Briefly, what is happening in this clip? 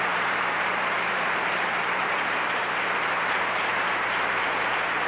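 A steady, even hiss-like noise with a low steady hum under it, unchanging throughout.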